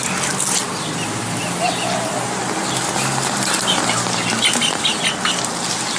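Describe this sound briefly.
Barred Plymouth Rock hen being handled.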